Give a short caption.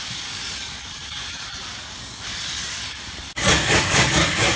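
Bulleid West Country class steam locomotive 34092 'City of Wells' close by, hissing steam.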